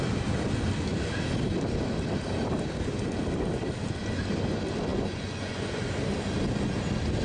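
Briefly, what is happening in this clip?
Long freight train rolling past at close range, its cars of loaded intermodal well cars and boxcars running on steel wheels that click rapidly over the rail joints above a steady low rumble.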